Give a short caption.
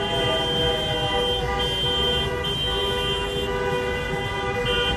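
Many car horns honking together without a break, horns held down in a victory celebration, over the low rumble of traffic.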